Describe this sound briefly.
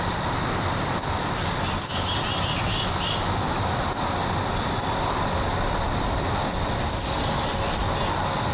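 Steady, high trilling of an insect chorus.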